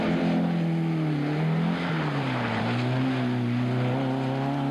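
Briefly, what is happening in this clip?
Rally car engine running hard at high revs.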